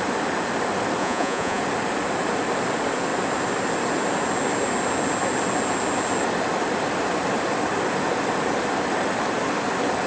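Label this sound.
river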